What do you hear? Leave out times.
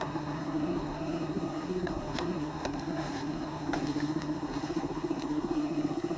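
Homemade free-piston Stirling engine running with extra weight on its power piston: a steady buzzing hum from the oscillating piston, with a few sharp clicks.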